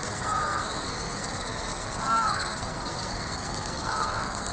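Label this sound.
bird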